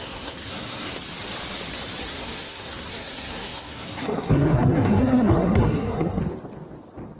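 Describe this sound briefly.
Steady heavy rain.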